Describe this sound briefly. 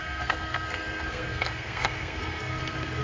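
Infiniti G35's 3.5-litre V6 idling steadily right after an oil change, with several sharp clicks and taps spread through.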